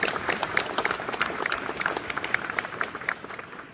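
Crowd applause in a medium-sized outdoor amphitheater: many hands clapping densely, thinning and fading over the last second or so.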